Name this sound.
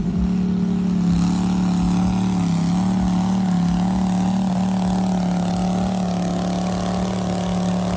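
garden tractor engine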